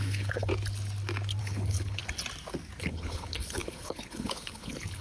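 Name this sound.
chip eating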